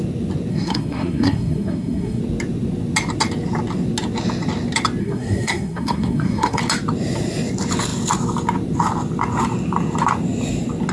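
Irregular small plastic clicks and taps from a KDW 1/34-scale toy garbage truck as its front-loader arms and toy dumpster are worked by hand, over a steady low hum.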